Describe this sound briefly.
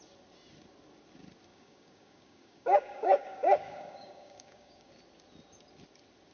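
Dog barking.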